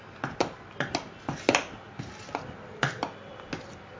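Steel spoon stirring thick fermented ragi idli batter in a steel vessel, clinking against the pot's sides in repeated short knocks, two or three a second.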